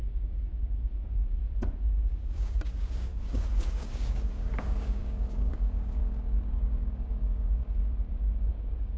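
A steady low rumbling drone, typical of a film's tense underscore, with a few faint clicks. A faint held tone joins it about halfway through.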